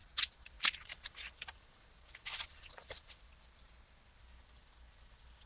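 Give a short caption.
Light taps and clicks of board and paper being handled on a work table, with a metal angle weight set down on a board.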